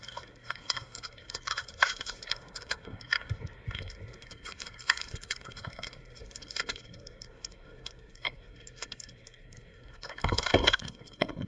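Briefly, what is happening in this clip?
Underwater, riverbed stones and gravel clacking and knocking irregularly as a gold dredge's suction nozzle is worked into the bottom by hand, over a faint steady hum.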